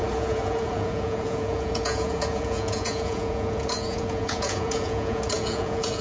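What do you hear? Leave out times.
Cooking utensils scraping and clinking against dishes or a pan.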